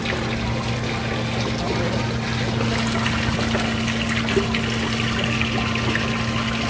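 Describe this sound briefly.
Steady background wash of a large indoor space with a low, even hum and faint distant voices.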